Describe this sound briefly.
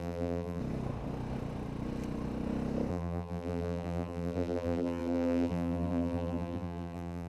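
Dirt bike engine revving up and down in surges as the bike rides a trail, heard from on board, with a few sharp knocks.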